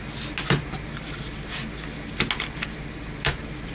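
A few faint, scattered clicks of hard clear plastic card holders knocking together as a stack of them is handled and set down; otherwise near silence.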